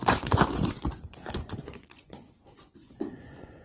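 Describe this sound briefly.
Wrapper of a Panini Mosaic football card pack being torn open and crinkled by hand.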